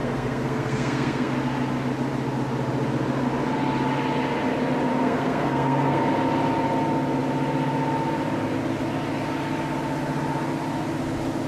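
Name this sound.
diesel locomotive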